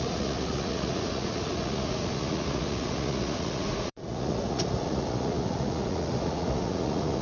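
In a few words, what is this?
waterfall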